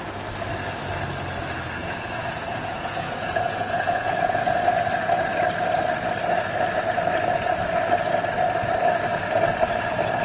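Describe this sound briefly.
Steady motor hum, typical of the pond's water pump running, over the splash of water pouring from a pipe into the tub.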